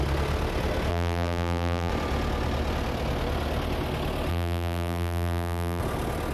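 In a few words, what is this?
vehicle engine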